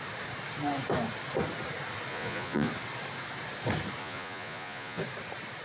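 Sharp wooden knocks, about seven at irregular intervals and loudest about one and two and a half seconds in, from work on the timber poles of a roundhouse roof frame. A steady hiss runs underneath.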